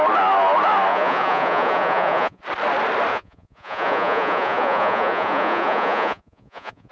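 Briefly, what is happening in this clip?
CB radio receiver on channel 28 picking up weak, distant skip transmissions: several bursts of heavy static with faint, garbled voices buried in it, each cutting off abruptly as the squelch closes.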